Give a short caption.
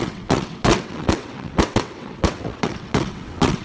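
Consumer fireworks battery (cake) firing shot after shot.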